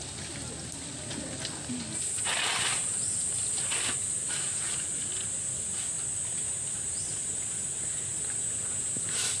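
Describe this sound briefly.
Dry grains and dried insects rustling in a bamboo winnowing tray as they are handled and rice is tipped in, heard as a few short swishes.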